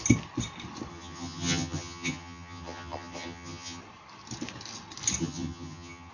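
Pieces of cabbage, beetroot and carrot being put by hand into a glass jar: scattered, irregular soft knocks and clinks against the glass.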